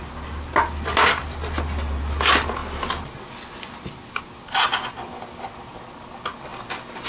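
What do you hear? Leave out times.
Plastic prying tool scraping along the seam of a Dell Inspiron 15-5000 laptop's base cover, with irregular sharp plastic clicks as the cover's snap clips work loose.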